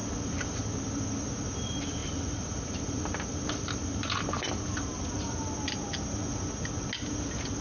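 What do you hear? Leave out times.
Hand tools and loose parts being worked on a jacked-up Land Rover Discovery 2's rear axle during a wheel and suspension strip-down: scattered sharp metal clanks and knocks.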